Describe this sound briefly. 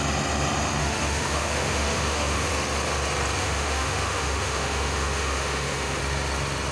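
Diesel farm tractor engine running steadily under heavy load as it hauls a trolley piled with sugarcane out of a soft cane field.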